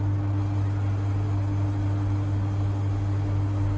Foley, Street, Ventilation, Hum
Ambience, Background, Foley, Hum, Recording, Street, Vent